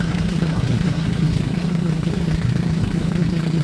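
Small river motorboat's engine running steadily while the boat cruises, an even drone that holds one pitch throughout.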